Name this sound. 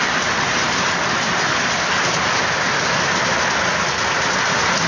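rain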